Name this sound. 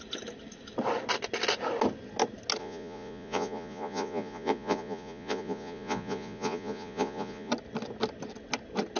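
cleaver chopping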